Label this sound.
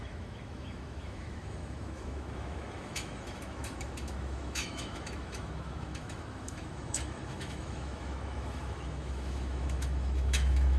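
hardware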